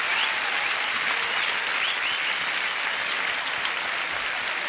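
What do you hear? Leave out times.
Theatre audience applauding.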